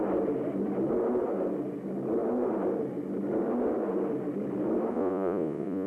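A racing car engine running and being revved, its pitch rising and falling every second or two.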